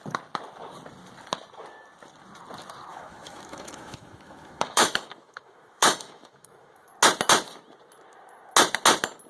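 Gunshots fired at steel targets in a practical shooting stage, about ten shots in quick groups of one to three beginning some four seconds in, with metallic clanging. Before the shooting, scattered clicks and knocks of handling gear and a door.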